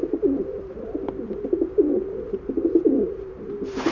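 Doves cooing, one low, falling coo after another. About four seconds in, a broad hiss-like noise joins.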